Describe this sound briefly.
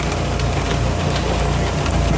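Eastonmade hydraulic wood splitter running: a steady engine hum.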